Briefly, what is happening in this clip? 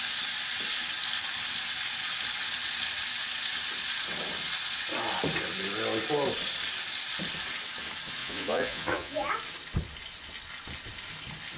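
Venison heart sizzling in a cast-iron skillet over an open hearth fire: a steady frying hiss.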